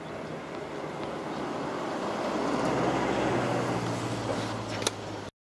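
Outdoor background noise with a steady low hum, growing louder toward the middle, with one sharp click about four and a half seconds in; it cuts off suddenly.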